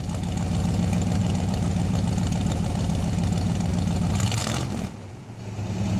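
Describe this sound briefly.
1981 Chevy C10's 350 small-block V8 starting, heard at the tailpipe.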